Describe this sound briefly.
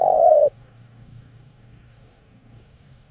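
Spotted dove cooing.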